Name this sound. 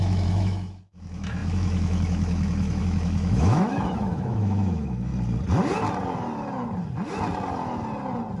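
outboard motor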